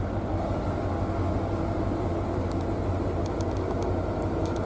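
Steady low drone of an idling diesel locomotive engine, even in level throughout. Faint sharp clicks start about halfway through.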